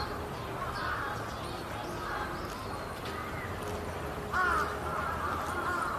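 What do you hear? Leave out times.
Crows cawing over a steady outdoor murmur of distant voices.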